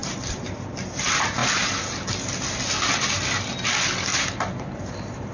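Thin plastic carry bag rustling and crinkling in several short bursts as a gift-wrapped box is handled and pulled out of it.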